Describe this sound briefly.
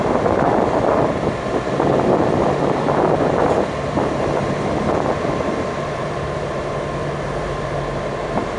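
Wind buffeting the microphone in gusts over the steady low drone of a ferry's engines on its open deck.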